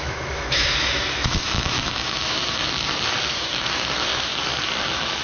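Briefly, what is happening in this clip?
Electric arc welding on a billet engine block.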